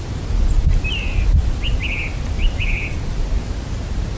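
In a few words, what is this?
bird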